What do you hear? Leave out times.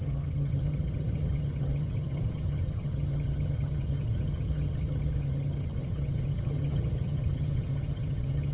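Off-road SUV engine running with a steady low rumble as the vehicle sits or crawls on a dirt trail.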